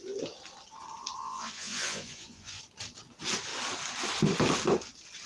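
Plastic air-pillow packing material crinkling and rustling as it is handled and pulled from a cardboard box, with a few louder thumps of the box about four and a half seconds in.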